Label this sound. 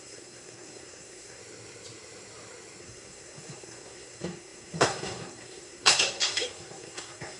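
pots and pans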